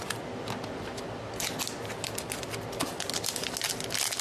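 Foil wrapper of an Upper Deck hockey card pack crinkling and crackling as it is handled and opened by hand. There are a few separate clicks at first, then a fast, dense run of crackles from about three seconds in.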